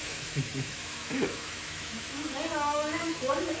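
A man's voice: two short chuckles, then a few words, over a steady hiss.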